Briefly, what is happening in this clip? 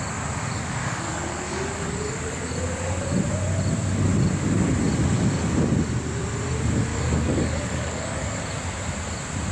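Insects trilling steadily with a high, unbroken buzz and a faster pulsing chirp.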